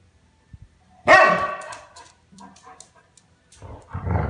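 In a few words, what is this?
dog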